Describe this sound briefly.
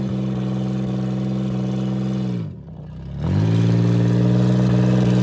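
Buick LeSabre's 3.8-litre V6 held at high revs in a front-wheel burnout with the tyres spinning in mud.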